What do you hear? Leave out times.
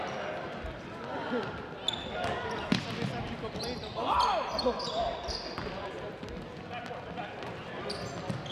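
Basketball being dribbled and bouncing on a hardwood gym floor during play, with spectators' voices and occasional shouts echoing around the hall.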